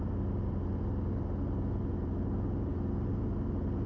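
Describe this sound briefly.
Robinson R22 helicopter running steadily: a loud, even drone from its piston engine and rotor, with a fast fine pulsing and no change in pitch.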